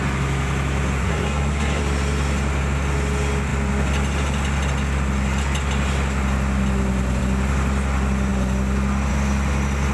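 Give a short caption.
Hydraulic excavator's diesel engine running steadily under load, heard from the cab, with a pitched hydraulic whine that swells and fades as the boom and bucket scoop and lift mud from a drainage ditch.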